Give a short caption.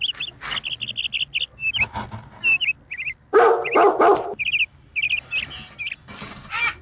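Rapid high-pitched chirping and twittering from a small animal.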